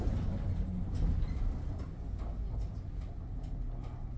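Isuzu city bus heard from inside the passenger cabin: a low engine and road rumble that grows quieter in the second half as the bus eases off.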